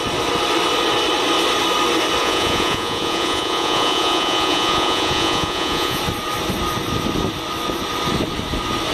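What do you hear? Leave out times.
Small wood lathe running steadily while a wooden quail call is turned on it: the motor hum under the scraping rasp of a cutting tool and sandpaper held against the spinning wood.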